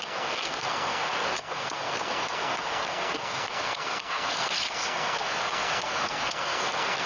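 Wet smacking, sucking and chewing of someone eating cooked snail meat: an irregular run of sharp, moist clicks, several a second, over a steady hiss.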